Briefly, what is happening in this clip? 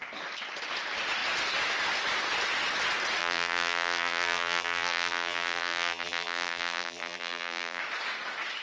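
Audience applauding.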